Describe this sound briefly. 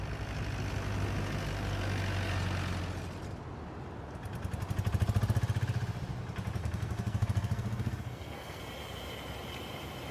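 Street traffic: vehicle engines rumbling past, swelling and fading.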